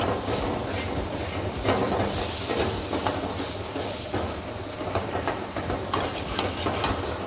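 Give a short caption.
Ginger-garlic paste and whole spices sizzling in hot oil in a steel wok over a high gas flame, with a metal ladle stirring and scraping in the pan. The sizzle starts sharply at the outset and stays steady.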